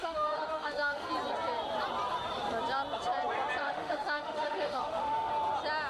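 Speech over the chatter of a crowd: a voice talking amid many overlapping voices, with no break.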